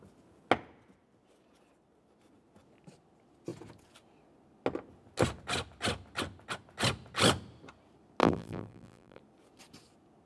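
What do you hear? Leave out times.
Hands fitting plastic trim hooks to a car's cargo-area side panel and snugging their mounting bolts with a small hand ratchet. Scattered knocks and taps.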